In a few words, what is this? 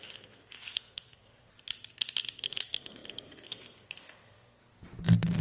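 microphone rubbing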